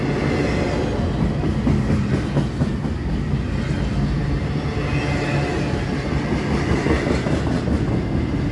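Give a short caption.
Double-stack container freight train passing close by: a steady, loud rumble of well cars rolling over the rails, with rapid clatter from the wheels.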